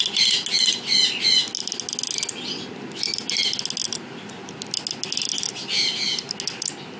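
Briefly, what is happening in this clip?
Fingers run down the teeth of a comb again and again, each stroke a quick zipping rattle of rapid clicks.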